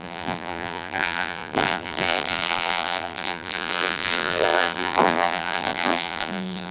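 Tissue paper crinkling and rustling as it is handled and pulled open, quiet at first, then a run of loud crackly crinkles from about one and a half seconds in until shortly before the end.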